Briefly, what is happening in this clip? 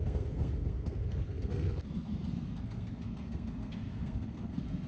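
Ananthapuri Express passenger train running at speed, heard from the coach's open doorway: a steady, loud rumble of wheels on rail and rushing air.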